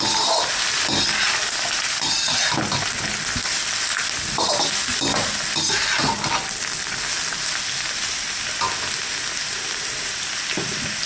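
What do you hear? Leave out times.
Sliced vegetables sizzling in hot peanut oil in a large pan while being stirred.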